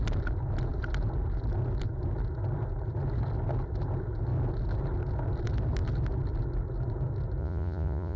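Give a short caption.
Bicycle riding along a gravel path, heard from a bike-mounted camera: a steady loud rumble of tyres and wind on the microphone.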